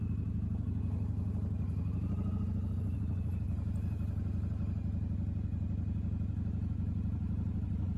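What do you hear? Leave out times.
Suzuki Intruder V-twin motorcycle engine running steadily at low speed.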